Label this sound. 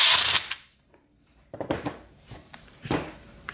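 electric screwdriver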